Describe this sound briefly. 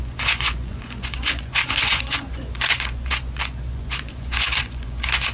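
YJ MGC 4x4 speedcube being turned fast by hand: a dense, irregular run of plastic clicks and clacks as the layers snap round.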